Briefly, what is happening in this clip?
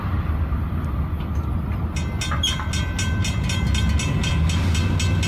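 Double-stack intermodal freight cars of a Florida East Coast train rolling over a grade crossing, wheels clattering and squealing.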